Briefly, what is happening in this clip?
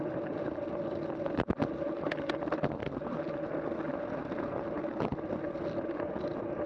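A vehicle's engine running at a steady speed: a constant droning hum, with a few sharp knocks and rattles.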